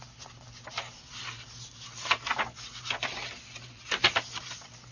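Paper pages of a handmade journal being handled and turned: a few short rustles, the loudest about two and four seconds in.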